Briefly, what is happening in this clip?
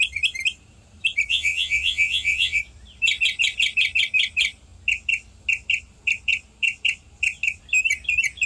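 Small songbirds chirping in quick, rapid trains of short chirps.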